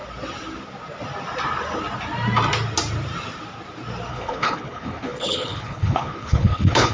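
Scattered knocks and clicks from hands handling the leg and fittings of a wooden flat-pack computer table during assembly. The loudest knock comes near the end.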